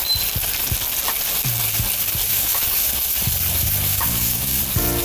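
A crêpe sizzling steadily in a frying pan of butter caramel and rum as the flambéed rum cooks off.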